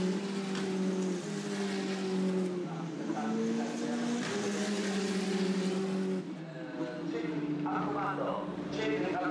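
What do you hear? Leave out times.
W Series Tatuus T-318 single-seaters' turbocharged four-cylinder engines running at high revs as several cars pass close together, the engine note holding high with stepped changes in pitch at gear shifts.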